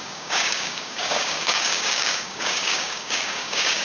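Plastic cling film crinkling faintly in irregular rustles as it is stretched over a bowl and pressed down around the rim.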